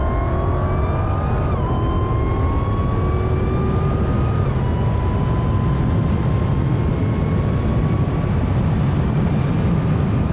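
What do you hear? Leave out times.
Tuned performance car at wide-open throttle, engine pitch climbing and dropping back at each upshift, with heavy wind and road noise.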